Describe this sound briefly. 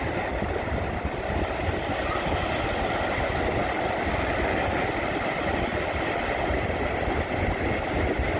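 Ocean surf breaking and washing up the beach, with wind buffeting the microphone in a heavy, uneven low rumble.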